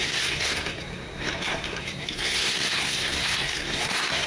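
Parchment cooking sheet crinkling and rustling as hands fold it over food in a small bamboo steamer. The crinkling is irregular, sparser in the first half and busier from about halfway through.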